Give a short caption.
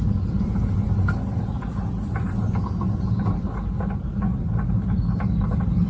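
Wooden sliding gate rolling along its track as it opens, driven by a GIBIDI SL544 24 V DC electromechanical operator: a steady low rumble with faint scattered ticks.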